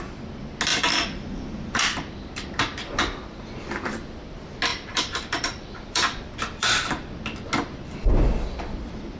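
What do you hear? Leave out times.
Gunfire on a shooting range: sharp cracks at irregular intervals, about a dozen loud ones among fainter ones.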